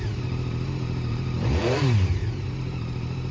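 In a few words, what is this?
motorcycle engine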